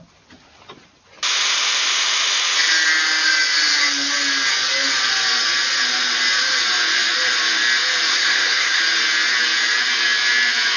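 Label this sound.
power tool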